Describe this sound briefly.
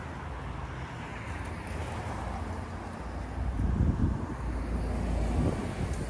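City road traffic noise, steady.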